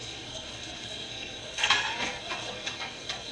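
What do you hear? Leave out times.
Kitchen clatter.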